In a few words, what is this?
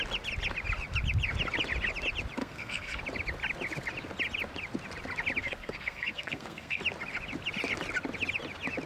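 chicken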